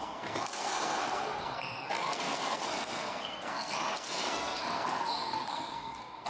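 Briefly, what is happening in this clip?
Racquetball rally: the ball cracks off racquets and smacks the walls and floor again and again, echoing in the enclosed court, with short high squeaks of sneakers on the hardwood floor.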